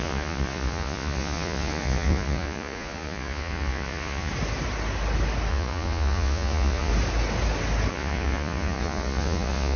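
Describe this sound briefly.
Cars driving one after another through deep floodwater on a road, their tyres throwing up rushing, splashing spray that swells and fades as each car passes.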